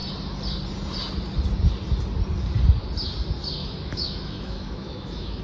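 Swallows calling: two runs of about three short, high, slightly falling calls, the first just after the start and the second about two and a half seconds in, over a low steady background rumble.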